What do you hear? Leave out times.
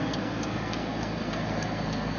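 Truck engine idling steadily, heard inside the cab.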